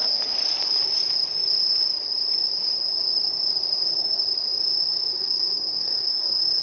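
Crickets singing: a steady, high-pitched, unbroken chirring that does not change.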